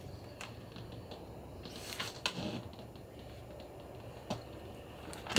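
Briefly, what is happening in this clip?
A dog clambering over a blanket-covered couch: a few scattered soft knocks and rustles.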